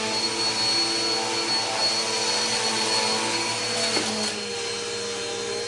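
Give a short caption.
Vacuum cleaner running steadily, with a high motor whine over a lower hum.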